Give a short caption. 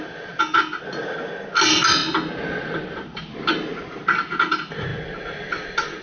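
Small metal clicks and clinks of nuts, washers and tools being worked onto the bolts of a no-till drill's mounting bracket, irregular throughout.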